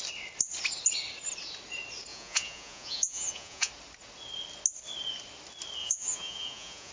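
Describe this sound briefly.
Northern cardinal nestlings begging for food with rapid, high-pitched chirps, over lower chirping calls, with many sharp clicks throughout.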